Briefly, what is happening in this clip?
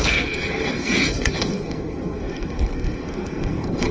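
Baitcasting reel being cranked on a spinnerbait retrieve over steady faint background noise.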